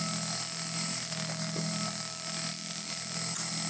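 Foredom flex-shaft rotary tool running steadily with a flap sanding attachment turning against the inside of a sterling silver ring, a constant hum with a light hiss. A single sharp tick comes about three and a half seconds in.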